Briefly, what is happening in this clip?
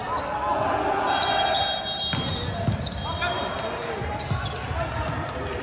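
Indoor volleyball rally in a large, echoing gym: players' and spectators' shouts and calls, with several sharp smacks of the ball being hit.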